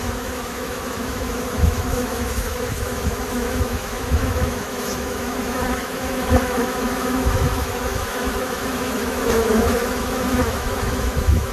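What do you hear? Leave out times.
Honeybees buzzing in a steady hum at a hive entrance as foragers crowd in, with occasional low thumps.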